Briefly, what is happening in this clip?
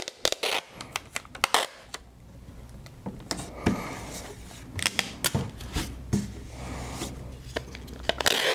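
Clear tape being pulled off a handheld Scotch dispenser, cut on its teeth and pressed and rubbed down onto a pallet-wood board, in many short, irregular strokes.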